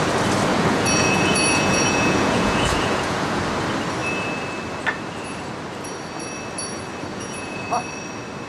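Small bells on walking pack animals, jingling on and off in clusters of clear ringing notes, over a steady rushing background that eases after the middle.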